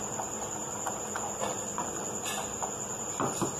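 Chana dal simmering in water in a pan, with scattered soft bubbling pops and two louder knocks near the end, over a steady high-pitched whine.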